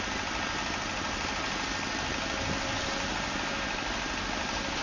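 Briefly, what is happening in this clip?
Hydraulic excavators' diesel engines running steadily, heard from a distance.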